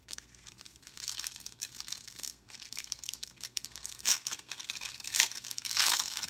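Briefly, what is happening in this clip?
A 1992 Pro Set football card pack's wrapper crinkling and tearing as it is ripped open by hand.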